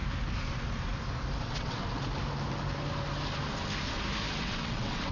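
Steady rain and wind in a thunderstorm, with a car driving along the wet road: a low engine hum and tyre hiss.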